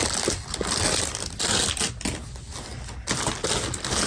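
Thin plastic packaging bag crinkling and rustling in the hands as it is handled and opened, in irregular crackles that ease off for a moment around the middle.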